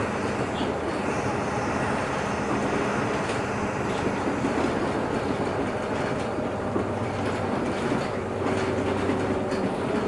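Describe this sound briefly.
Inside a moving city bus: steady engine and road noise with frequent small rattles of the cabin fittings.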